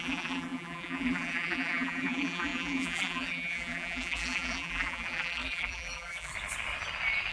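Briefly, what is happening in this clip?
Wetland birds chirping.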